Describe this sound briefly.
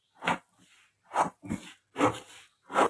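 Scissors snipping through a sheet of pattern paper along a drawn line.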